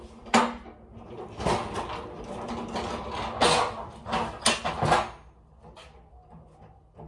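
Irregular clattering and banging of freight handling at a loading dock, with a run of sharp bangs about halfway through before it quiets down near the end.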